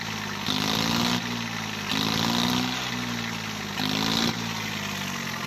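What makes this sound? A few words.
tractor engine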